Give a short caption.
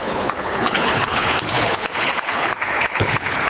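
Table tennis ball clicking off the bats and bouncing on the table in a series of sharp taps, over a steady murmur of voices in a large hall.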